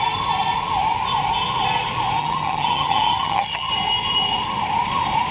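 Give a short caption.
Ambulance siren.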